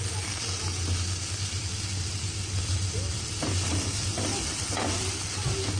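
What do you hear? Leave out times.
Sausages sizzling steadily in a hot ridged grill pan. A metal spatula clicks and scrapes against the pan now and then as they are turned.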